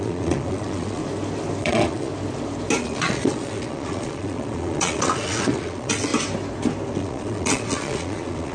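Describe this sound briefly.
Chicken pieces sizzling steadily in a covered stainless steel wok.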